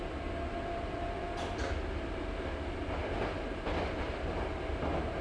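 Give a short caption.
Nose Electric Railway 5100-series resistance-controlled train running, heard aboard: a whine rises in pitch as the train picks up speed.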